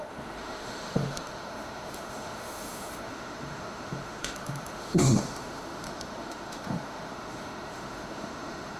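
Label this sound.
room tone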